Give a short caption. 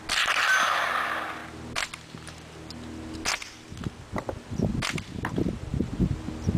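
Suppressed Ruger 10/22 .22 LR semi-auto rifle firing.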